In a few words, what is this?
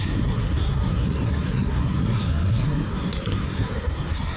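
wind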